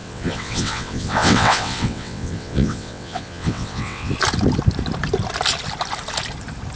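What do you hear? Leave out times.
Hands splashing and sloshing in shallow muddy paddy water while groping for fish.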